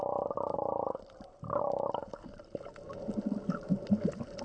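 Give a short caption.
Choppy sea water lapping and splashing against a camera held at the surface.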